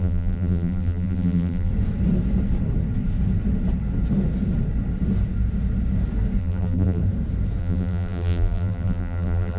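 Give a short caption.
Steady low rumble of the 285-series Sunrise Seto sleeper train running, heard from inside a berth.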